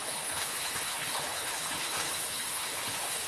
中路坑生態園區, 埔里鎮桃米里 - Next to the pool
Next to the pool, Bird calls
Zoom H2n MS+XY
Nantou County, Taiwan, 10 June 2015, 06:51